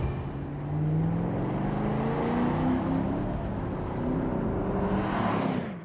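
2006 Ford GT's 5.4-litre supercharged V8 running steadily, then revving up with its pitch climbing. It sweeps past with a falling pitch about five seconds in, and the sound drops away quickly near the end.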